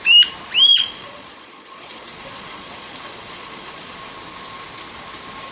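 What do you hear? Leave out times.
Black-headed caique giving short, sharp calls.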